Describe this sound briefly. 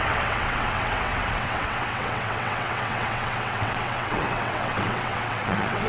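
Steady hiss and low hum of an open long-distance telephone line, narrow and muffled with no high end.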